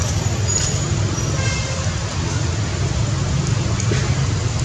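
Steady outdoor background noise: a low rumble with an even hiss over it, and no distinct events.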